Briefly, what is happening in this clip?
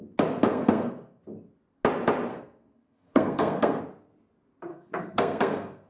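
Mallet knocking a wooden shelf down onto the turned spindles of a small bookcase, seating the joints. The blows come in about seven runs of three to five quick strikes, with short pauses between runs.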